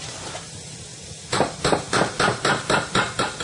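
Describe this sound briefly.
A metal spoon stirring and scraping food in a pot.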